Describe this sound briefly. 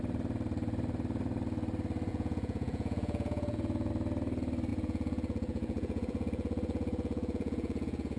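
2005 DS650X quad's single-cylinder four-stroke engine running steadily while the quad is ridden at low speed, its pitch rising and falling a little with the throttle.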